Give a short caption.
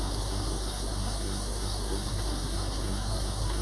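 Hot air rework station blowing over the phone's logic board: a steady hiss with a low hum underneath, as the touch IC is heated back into place on the iPhone 6 Plus board.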